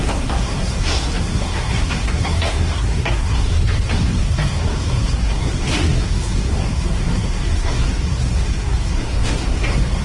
Berlin Bürknerstr., backyard window - neigbours cooking, a woodpecker
warm August day, neigbours are cooking, a woodpecker works in the trees
(Sony PCM D50, Primo EM172)
Berlin, Germany